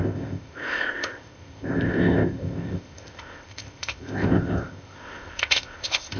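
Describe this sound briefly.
Ceramic tile work surface being slid and turned on the table by hand.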